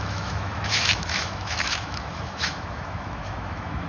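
Footsteps on a path strewn with dry fallen leaves: a few short, irregular crunches over a low steady rumble.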